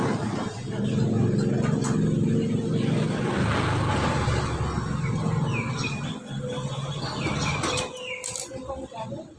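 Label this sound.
vehicle engine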